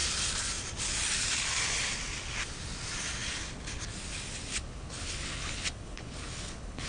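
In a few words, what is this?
paper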